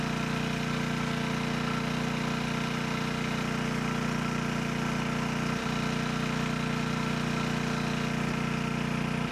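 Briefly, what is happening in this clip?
A small engine running at a steady, unchanging speed, a constant drone.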